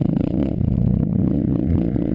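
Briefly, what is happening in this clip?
Quad (ATV) engine running close to the microphone while riding a dirt trail, its pitch rising and falling as the throttle is worked.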